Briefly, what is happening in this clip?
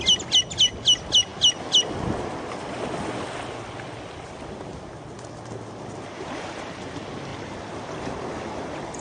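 Common mynas calling as they fight: harsh calls in fast runs of about nine evenly spaced notes, with scattered squawks between them.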